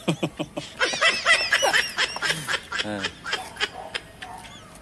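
People laughing in quick bursts of chuckling, which trail off near the end.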